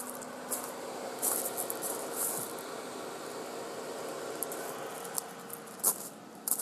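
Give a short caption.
Renault ZOE's air-conditioning compressor and cooling fan running during remote cabin preconditioning.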